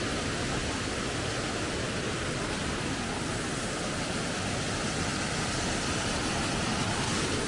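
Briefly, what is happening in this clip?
Waterfall cascading over granite boulders.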